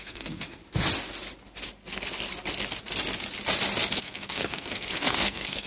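Close handling noise: cloth rustling and crinkling against the microphone, full of small crackles, with a dull bump about half a second in.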